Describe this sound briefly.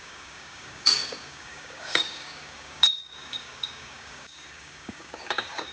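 Machined steel truck kingpins clinking against one another as they are handled and set down side by side, each knock ringing briefly. The clinks come irregularly.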